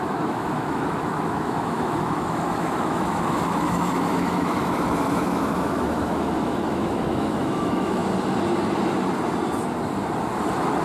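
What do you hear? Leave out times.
Heavy diesel trucks pulling away.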